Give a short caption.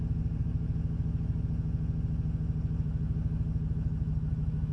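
2010 Chevrolet Silverado's 5.3-litre V8 idling steadily after a cold start, exhaust through a stainless MagnaFlow muffler with one of its three catalytic converters removed for extra rumble.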